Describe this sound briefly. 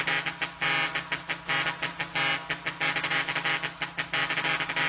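A bus's custom air horn played as a rhythmic tune.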